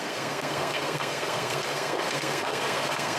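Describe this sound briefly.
Shallow rocky stream and small waterfall running steadily.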